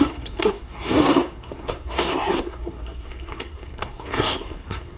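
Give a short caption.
Close-miked eating of braised, fatty meat with skin: wet chewing, smacking and biting in uneven strokes.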